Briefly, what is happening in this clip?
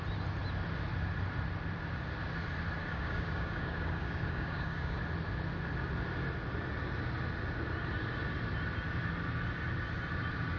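Two diesel locomotives running light engine, 4911 leading L277, approach with a steady engine drone.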